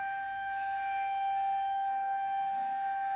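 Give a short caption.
Federal Signal 2001-SRNB rotating outdoor warning siren sounding a steady alert tone for a routine test: one unchanging pitch that swells and fades as the rotating horn sweeps toward and away.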